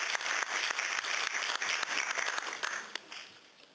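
Audience applauding, a dense clatter of many hands clapping that thins out and dies away about three seconds in.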